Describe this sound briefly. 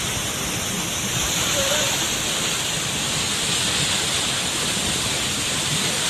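Steady rushing hiss of water falling down a partly frozen waterfall.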